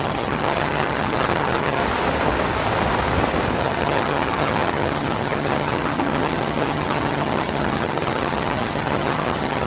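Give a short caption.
Heavy rain pouring steadily onto grass, puddles and paths.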